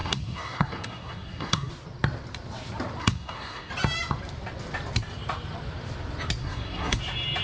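Meat cleaver chopping goat meat on a wooden chopping block: repeated sharp chops, irregular, about every half second. A high, pitched call comes in near the end.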